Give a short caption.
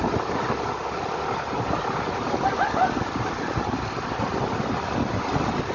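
Motorcycles riding along at low speed, their engines running under steady wind rush buffeting the microphone of the camera on a moving bike.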